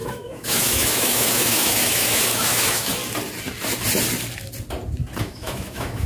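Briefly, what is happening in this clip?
Rustling and scraping of dry potting media being handled.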